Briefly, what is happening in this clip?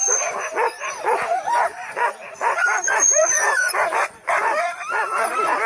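A team of harnessed sled huskies barking together, many short rising-and-falling calls overlapping without a break. The dogs are impatient to run while the sled is held stopped.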